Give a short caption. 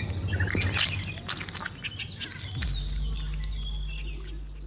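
Steady high-pitched chirring of crickets.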